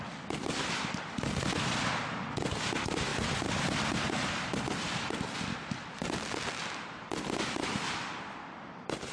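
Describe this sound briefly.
Aerial fireworks bursting overhead in quick succession.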